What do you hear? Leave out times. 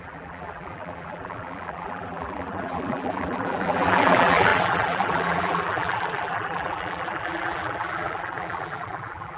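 Cars passing on a road.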